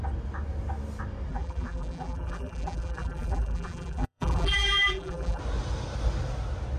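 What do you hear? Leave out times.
Low running rumble of a Scania multi-axle sleeper bus on the road.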